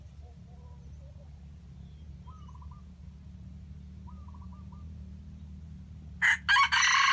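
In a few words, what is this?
rooster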